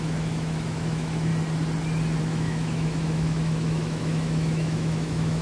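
Steady rushing of flowing water with a constant low hum running through it.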